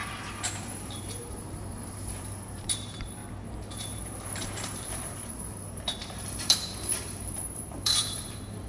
Slovenska ulica, Tyrševa ulica, Maribor, Slovenia - corners for one minute
one minute for this corner - slovenska ulica, tyrševa ulica
7 August